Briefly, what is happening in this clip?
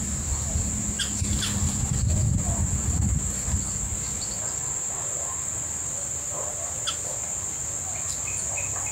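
A steady, high-pitched insect drone runs throughout.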